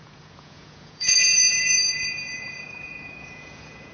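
A small altar bell struck once, a little over a second in. It rings out high and bright with several tones and fades away over two to three seconds.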